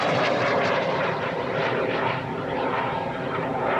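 Roar of an O5000 solid rocket motor powering the booster stage of a two-stage high-power rocket as it climbs away, heard as a steady rushing roar with scattered crackles that slowly fades.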